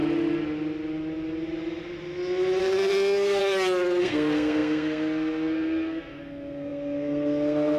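Classic racing motorcycles passing on the circuit at high revs. The engine note rises and falls, with a sudden drop in pitch about three and a half seconds in as one goes by.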